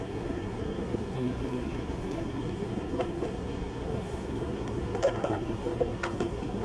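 Scattered plastic clicks and knocks as a pleated panel air filter is handled and set into its plastic airbox, the loudest a little past halfway and near the end, over a steady background hum.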